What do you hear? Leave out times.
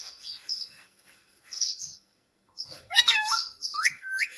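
Pet rose-ringed parakeet calling: irregular runs of short chirps and squawks that glide up and down in pitch.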